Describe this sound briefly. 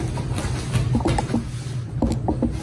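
Cardboard shipping box being handled and its flaps pulled open: scattered scrapes, clicks and light knocks of cardboard, over a steady low hum.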